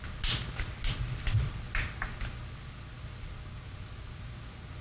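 Handling noise from a small UPS transformer and its wire leads: a few light clicks and rustles in the first couple of seconds, then quiet room tone with a faint low hum.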